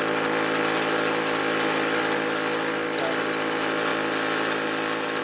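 Yong Heng high-pressure air compressor running steadily as a steady hum with several fixed tones, pumping air into a PCP airgun tank whose valve has just been opened at about 3,200 PSI.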